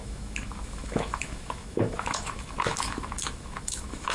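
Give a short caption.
A person drinking milk tea through a plastic straw close to the microphone.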